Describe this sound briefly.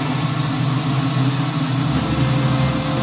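Guinness stout poured from a bottle into a hot cast-iron skillet of simmering red wine, the liquid bubbling, over a steady low hum.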